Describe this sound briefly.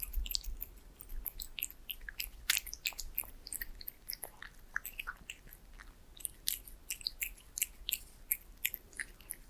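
Black cat chewing wet cat food mixed with egg yolk, heard close up as a steady run of small wet clicks and crackles.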